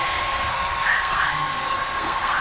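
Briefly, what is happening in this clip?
Steady whir of a Lescolton T009 IPL hair removal handset's cooling fan running, with a thin steady tone above it.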